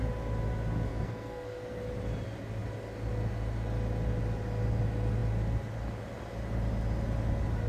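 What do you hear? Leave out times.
Propane Hoist forklift engine running steadily under the weight of a large lathe, with a steady whine over the low engine note.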